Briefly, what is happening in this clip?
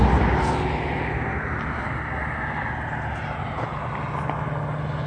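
Highway traffic going by.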